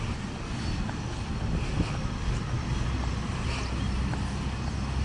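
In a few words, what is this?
road traffic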